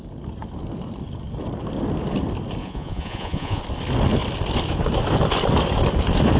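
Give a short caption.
Wind buffeting a helmet-mounted camera's microphone as a downhill mountain bike descends a dirt trail, with its knobby tyres rumbling over the ground and the bike rattling and knocking over bumps.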